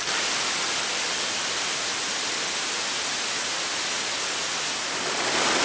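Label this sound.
stream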